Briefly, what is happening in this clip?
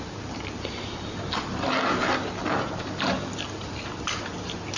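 Close-up eating sounds: chewing and wet mouth smacks as leftover rice is picked up with the fingers and eaten off them, with scattered sharp clicks.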